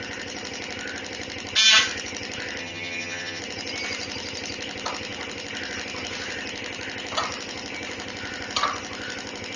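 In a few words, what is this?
peafowl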